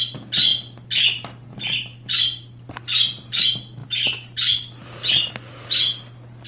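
Repeated short, high-pitched squawking calls, about two a second, each one brief and much the same as the last, over a faint steady low hum.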